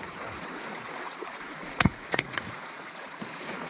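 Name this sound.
axe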